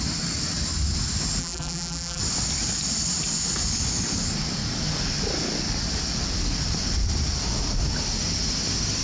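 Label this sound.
cicadas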